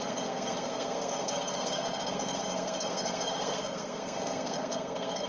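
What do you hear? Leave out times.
Chung Yang 29cc two-stroke engine of a Losi 5ive-T 1/5-scale RC truck idling steadily during a break-in heat cycle.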